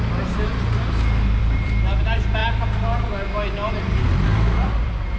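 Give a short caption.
Gasoline four-cylinder engine of a Toyota 7FGU25 forklift running as the truck drives around, its engine speed rising and falling.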